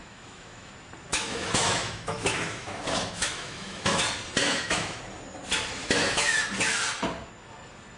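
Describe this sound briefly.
Automatic rolling and cutting machine for tubular bandages running through its cycle.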